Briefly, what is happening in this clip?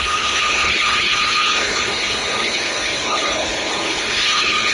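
DeWalt rotary polisher set to about 1800 RPM, buffing polish into a painted panel's clear coat. A steady motor whine runs throughout.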